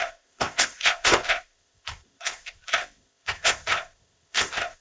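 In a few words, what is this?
typewriter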